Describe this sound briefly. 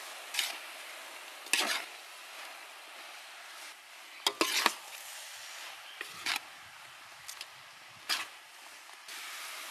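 Yellow noodles sizzling in a large metal wok while two metal utensils toss and stir them, clanking and scraping against the pan at irregular moments.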